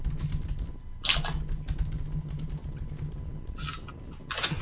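Typing on a computer keyboard: quick runs of key clicks. There are two short hissing sounds, one about a second in and one near the end, over a steady low hum.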